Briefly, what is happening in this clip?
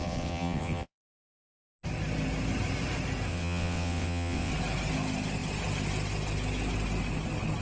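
Old cars' engines and exhausts running with a low, steady rumble as cars drive slowly past one after another.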